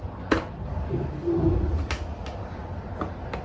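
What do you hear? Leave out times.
Irregular plastic clicks and taps as AA batteries are pressed into the battery compartment of a Nerf Fortnite SCAR-L blaster and the blaster is handled.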